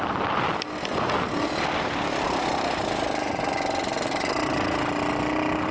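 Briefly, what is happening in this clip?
X18 super pocket bike's small two-stroke engine running under way, its pitch rising and falling as the throttle changes, with wind rushing over the helmet-mounted microphone.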